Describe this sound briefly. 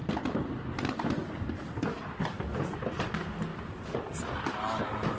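Fireworks and firecrackers going off all around, a dense, unbroken crackle of overlapping bangs.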